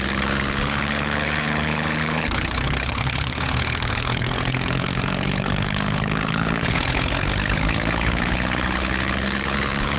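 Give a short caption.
Tractor engine running and revving up again and again.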